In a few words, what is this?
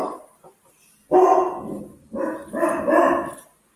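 dog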